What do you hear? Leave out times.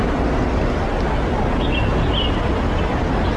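Outdoor city ambience.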